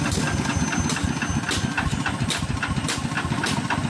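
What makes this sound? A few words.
tractor engine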